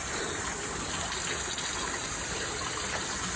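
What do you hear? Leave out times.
Water running steadily into a stone shrine purification basin (chōzubachi), a continuous gushing splash.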